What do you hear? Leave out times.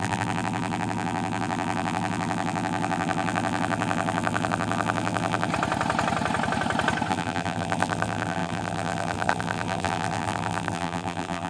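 Two-wheel hand tractor's single-cylinder diesel engine running steadily under load as it ploughs a flooded rice paddy on iron cage wheels.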